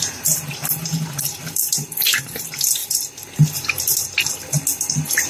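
Water splashing in a bathroom sink as a face is rinsed with cupped hands: irregular splashes and drips over faint running water, cutting off suddenly near the end.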